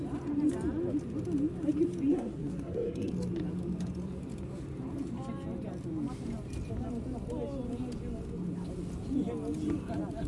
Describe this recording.
The first half of the cable car journey, from Sant Sebastia tower to Jaume I tower. You can hear the voices of other passengers, cameras, and the creaking of the cabin. Unfortunately I ran out of memory on my recorder so wasn't able to record the rest of the journey. Recorded with Zoom H4n